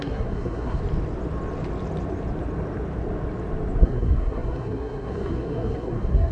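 Steady distant engine rumble with a faint steady hum, and wind buffeting the microphone in gusts, strongest about four seconds in.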